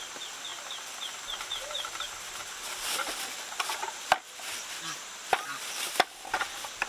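Black plastic bag rustling and crinkling as it is handled and opened, with several sharp crackles in the second half. An insect chirps about four times a second for the first two seconds.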